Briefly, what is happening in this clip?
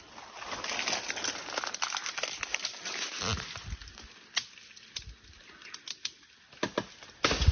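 Feet and bodies pushing through dense forest undergrowth.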